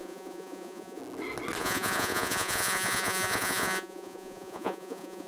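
MIG welder arc crackling on a stainless steel rod for about two and a half seconds, then cutting off abruptly. The heat is too much and burns through the rod. A single short click follows about a second later.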